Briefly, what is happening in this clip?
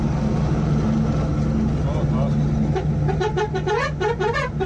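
A truck engine drones steadily, heard from inside the cab. A warbling, trilling horn sounds over it in short bursts several times.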